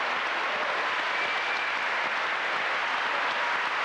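Large crowd of spectators applauding, a steady dense clatter of clapping.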